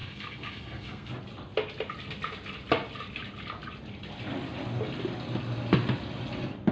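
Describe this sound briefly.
Water running from a tap with pots and dishes knocking and clinking, as in washing up at a sink.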